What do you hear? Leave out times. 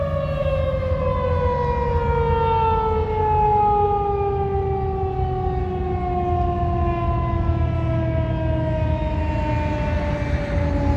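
Federal Signal 2001-130 outdoor warning siren with a broken rotator, so the horn stays fixed and the tone does not swell and fade as it would while turning.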